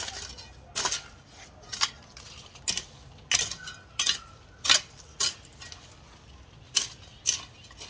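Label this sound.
hoe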